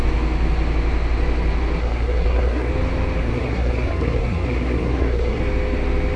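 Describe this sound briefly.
Scania K280 city bus under way, heard from inside the cabin: a steady low engine and road rumble.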